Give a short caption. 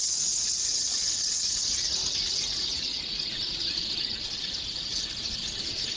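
Fishing line hissing off the spool of a big pit spinning reel during a long-range cast.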